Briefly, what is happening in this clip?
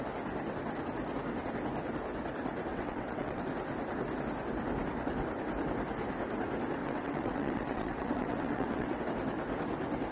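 Insects chirring.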